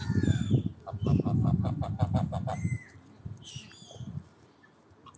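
Domestic geese calling: a fast run of repeated gabbling notes with a few higher gliding calls, quieter and more scattered in the second half. A loud low rumble lies under the calls for roughly the first half.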